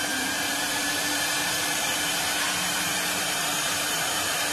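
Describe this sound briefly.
Three-spindle CNC wood router running, its spindle motor humming steadily while the bit cuts the board.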